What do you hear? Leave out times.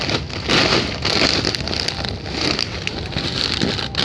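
Plastic snack bags crinkling in irregular bursts as they are handled and squeezed.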